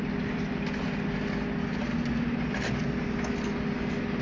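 Steady low mechanical hum with a faint click about three seconds in.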